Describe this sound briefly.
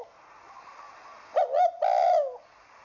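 Spotted dove cooing.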